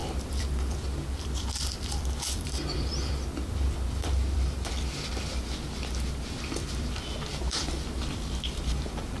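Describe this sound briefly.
Close-miked chewing and biting of flaky pastry.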